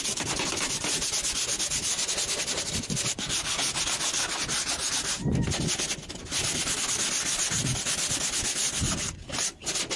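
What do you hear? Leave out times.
Number 100 sandpaper rubbed by hand over a rusty corrugated galvanized iron roof sheet, a steady scraping that takes off the surface rust.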